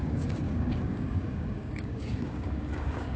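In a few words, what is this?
traffic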